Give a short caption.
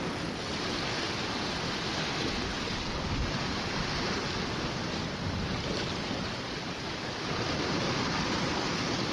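Sea waves washing against the rocky shoreline, a steady rushing that swells louder a few times, with some wind on the microphone.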